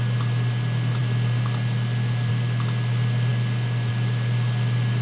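Several faint computer mouse clicks at irregular intervals over a steady low hum.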